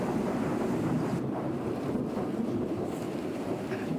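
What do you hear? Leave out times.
Thunder rolling in one long, loud, steady rumble.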